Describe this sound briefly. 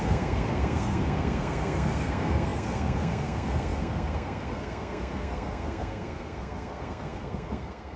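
Train hauled by DE15 diesel locomotives passing close by.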